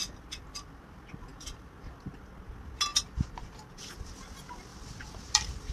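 Fingers squeezing and mixing soft rice on a plate by hand: a scatter of small wet, sticky clicks, with a sharper cluster about three seconds in and one loud click near the end.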